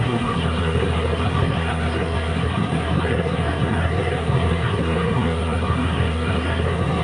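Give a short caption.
Diesel engine of a Hyundai Robex 300LC hydraulic excavator running steadily while the machine works its bucket.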